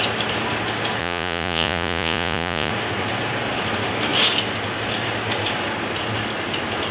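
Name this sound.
refrigeration unit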